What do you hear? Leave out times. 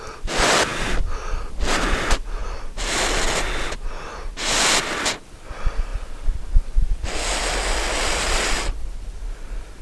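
Short, repeated breaths blown onto a cramp ball fungus (King Alfred's cake) held in the hand, to nurse an ember in it: about a dozen puffs.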